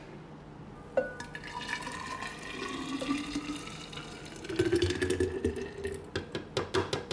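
Green juice poured from a juicer jug into a glass carafe, the pouring tone rising steadily in pitch as the bottle fills. Near the end comes a quick run of sharp clicks as the pour tails off.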